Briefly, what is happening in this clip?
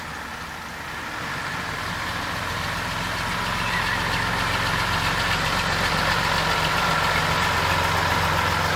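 A bus engine running steadily.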